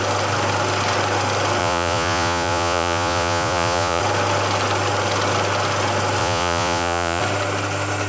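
Milling machine spindle running with a 12 mm carbide end mill plunging into the workpiece to cut a flat: a steady motor hum with cutting noise. About three-quarters of the way through it eases a little, as the cutter is drawn back out of the cut.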